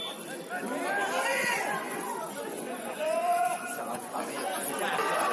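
Indistinct shouts and chatter of players and spectators at a football match, with a few louder calls in the middle. Crowd noise swells just before the end.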